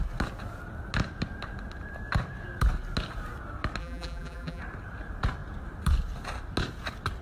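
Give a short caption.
A football being kicked and bounced on paving stones.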